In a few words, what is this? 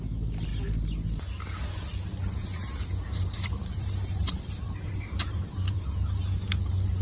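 rooster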